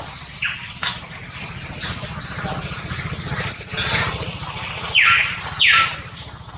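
Birds calling: faint scattered chirps, then about four short, loud calls that each sweep sharply downward in pitch, bunched in the second half.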